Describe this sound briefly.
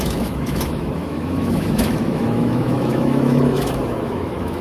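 Car engine and tyre noise heard from inside the cabin while driving in traffic. The engine note changes a few times as the car speeds up and slows, with a few brief knocks.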